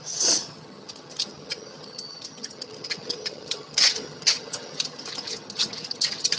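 Small candy package being opened by hand: a crinkly rustle of wrapping about half a second in, then a run of irregular light clicks and ticks.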